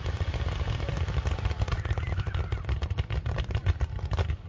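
Fireworks barrage: many shells bursting in quick succession, a dense run of cracks and bangs over a deep rumble, thinning out near the end.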